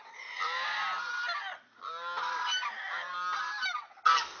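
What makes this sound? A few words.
goose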